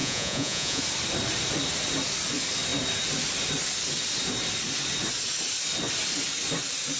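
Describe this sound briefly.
Queensland Railways C17 class steam locomotive hissing steam steadily as it runs slowly into the platform.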